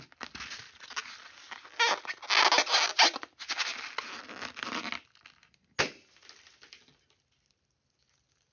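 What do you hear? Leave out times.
Slime-filled rubber balloon squeezed and squished by hand, and slime worked over a bowl of glitter and sequins.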